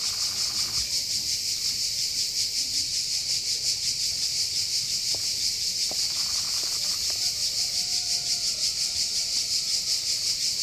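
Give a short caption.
A steady, high-pitched insect chorus chirring in quick, even pulses, with a few faint clicks.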